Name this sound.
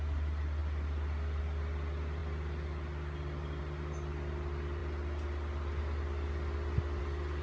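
machinery hum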